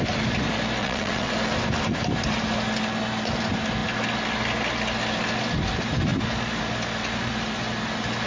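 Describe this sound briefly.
A slow-moving vehicle's steady low engine hum.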